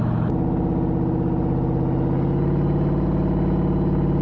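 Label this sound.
jet ski engine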